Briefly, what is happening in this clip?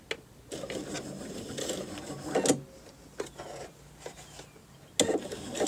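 Electric sewing machine stitching quilt binding in stop-start bursts, sewing it down around a folded mitred corner.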